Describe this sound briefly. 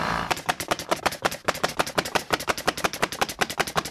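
Small portable air compressor running steadily on battery power.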